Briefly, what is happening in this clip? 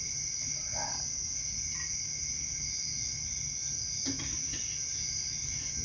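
Steady high-pitched chirring of crickets over a low hum, with a few sharp clicks and knocks of metal parts as an outboard's lower unit is worked back into place.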